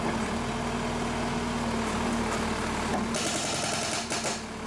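Backhoe loader's diesel engine running steadily. About three seconds in, a hydraulic breaker joins it, hammering into concrete paving tiles.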